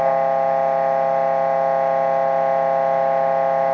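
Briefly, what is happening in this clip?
Pulse motor generator running at low speed, giving a loud, steady whine made of several pitches.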